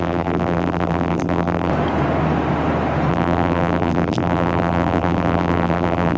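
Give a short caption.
Steady cabin noise of a Boeing 737-800 airliner in cruise: a constant rush of airflow and engine hum, with a few faint ticks.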